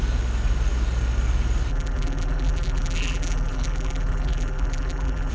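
Steady outdoor background: a low rumble with a faint steady high tone, and a few brief faint chirps near the start and about two and a half seconds in.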